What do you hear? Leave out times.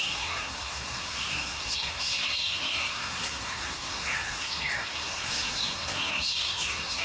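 Birds chirping and calling.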